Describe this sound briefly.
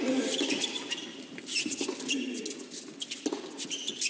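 Tennis rally on an indoor hard court.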